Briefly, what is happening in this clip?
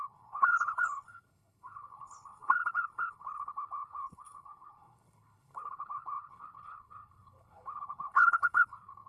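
Zebra dove cooing.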